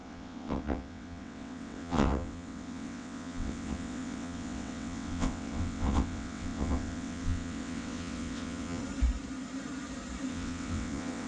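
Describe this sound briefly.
Handheld motorized drain-cleaning machine running with a steady hum, turning its cable through a kitchen sink drain line clogged with grease.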